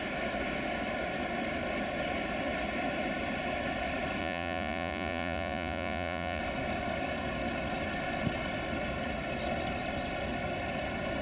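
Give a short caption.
Two Sulzer-engined CFR Class 060-DA (LDE2100) diesel-electric locomotives working hard as they haul a tank train up a steep grade.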